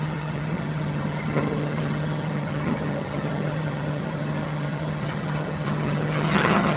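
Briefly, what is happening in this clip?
Kiesel KMC 400 demolition excavator on a Hitachi base, its six-cylinder Isuzu diesel running steadily with a constant hum, while its grapple breaks and drags concrete rubble.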